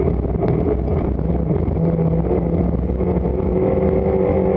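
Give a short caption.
Rally car engine running hard at high revs, heard from inside the cabin over steady road and tyre noise.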